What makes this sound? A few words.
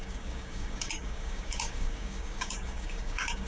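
mouse click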